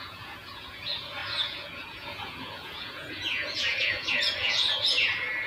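Small birds chirping: a few faint notes early on, then a quick run of high, falling chirps in the second half.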